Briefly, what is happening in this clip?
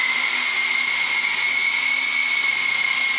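Small electric coaxial RC model helicopter's motors and rotors giving a steady high-pitched whine in flight.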